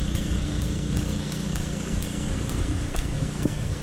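Wind buffeting and tyre rumble from a mountain bike rolling along a paved path, with scattered light clicks and rattles.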